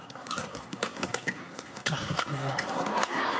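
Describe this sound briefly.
A badminton rally: sharp racket-on-shuttlecock hits and shoe squeaks on the court.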